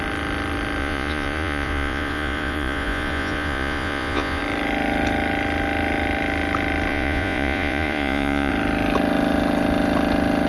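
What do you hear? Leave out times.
RecovaPro percussion massage gun running with a steady motor hum.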